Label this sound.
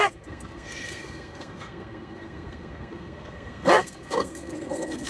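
dog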